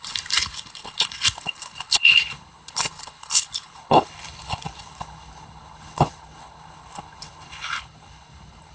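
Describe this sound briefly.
Hands handling a flexible plastic glitter palette and pressing it into slime.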